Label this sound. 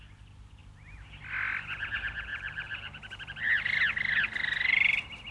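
frog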